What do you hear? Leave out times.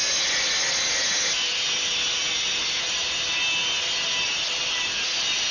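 Steel axe head rubbed back and forth in separate strokes on an abrasive flat surface.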